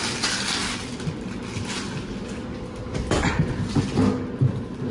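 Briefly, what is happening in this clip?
Large metal snack tin being handled and its lid worked off: a scraping, rustling stretch.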